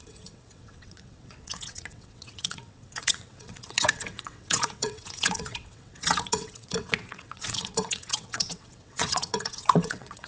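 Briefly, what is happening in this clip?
Hands squeezing and poking slime, giving many short sticky pops, clicks and squelches in irregular clusters.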